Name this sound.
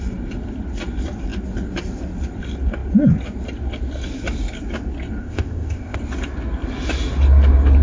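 traffic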